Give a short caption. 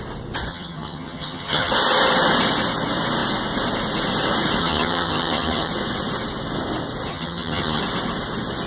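Plastic bag crinkling and rustling steadily as a cat rummages with its head inside it.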